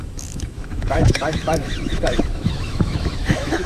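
Wind buffeting the microphone in a low, uneven rumble, with a few short voice sounds such as exclamations or laughs.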